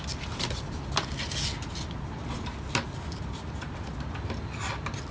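Light clicks and taps of hands setting down and picking up small craft tools and foam on a wooden workbench: a sharp click at the very start, another about three seconds in, with faint rustling between.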